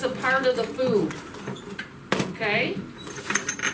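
Voices talking in a classroom, with a single sharp click a little over two seconds in and a few light clinks near the end.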